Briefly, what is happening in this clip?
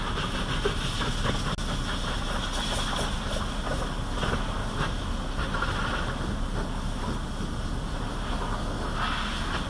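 Continuous hissing spray, rising and falling in uneven surges, from cleaning work in the engine bay under the raised hood, heard from inside the car.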